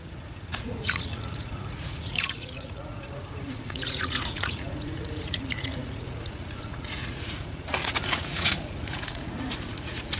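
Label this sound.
wire brush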